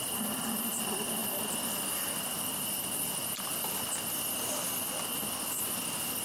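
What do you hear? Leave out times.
Crickets chirping steadily as one continuous high trill.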